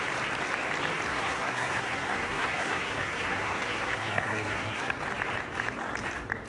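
Crowd applauding with dense, steady clapping that thins out into a few separate claps near the end.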